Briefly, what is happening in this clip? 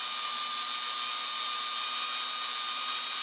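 Electric drill running with a 3/32-inch bit, drilling through the Welch plug of a Tecumseh carburetor.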